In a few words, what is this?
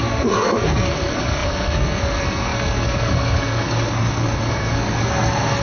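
truck engine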